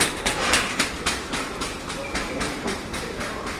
Epicentr, Zaporiz'ke Hwy, . Dnipro, Ukraine - Epicentr [Dnipro]